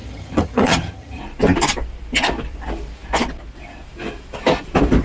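Plastic clicks and knocks from a washing machine's detergent-dispenser housing being handled and worked loose from its clips: a string of short, sharp, irregular clicks, the loudest about half a second in.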